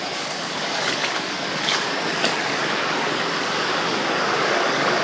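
Steady rushing noise of wind outdoors, with a few faint short crackles about one to two and a half seconds in.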